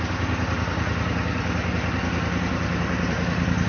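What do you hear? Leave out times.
Polaris Scrambler XP 1000's parallel-twin engine idling steadily.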